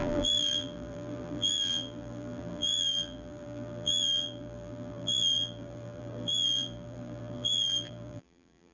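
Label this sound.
clothes dryer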